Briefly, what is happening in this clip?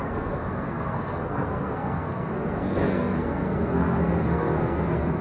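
Steady low rumble of distant engines and traffic, with a sharp click just after it begins.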